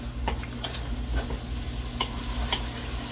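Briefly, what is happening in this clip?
Wooden spatula scraping and tapping against a frying pan as rice and vegetables are stirred over a steady sizzle of frying.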